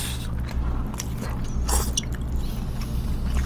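Close-miked eating of Korean cold noodles (naengmyeon): noodles slurped and chewed in short noisy bursts, one near the start and another about halfway, with a few small clicks. A steady low hum runs underneath.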